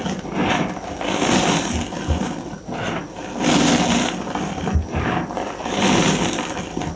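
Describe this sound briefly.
Reformed gym chalk, dyed red, crushed and crumbled between the fingers.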